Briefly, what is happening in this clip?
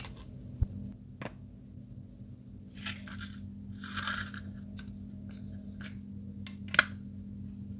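Scattered sharp clicks and metallic clinks of small die-cast metal parts and tools being handled on a hard work surface as a model car is taken apart. The taps come irregularly, about a dozen of them.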